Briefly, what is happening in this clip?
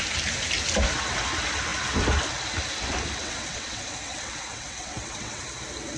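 Kitchen sounds.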